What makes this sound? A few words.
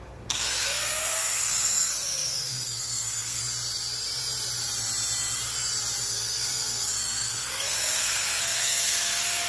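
angle grinder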